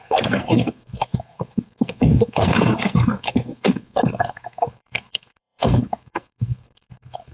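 Irregular handling noises from a person working fishing line and bait in a wooden boat: short knocks, clicks and crackly scrapes with gaps between them, and one sharper knock about five and a half seconds in.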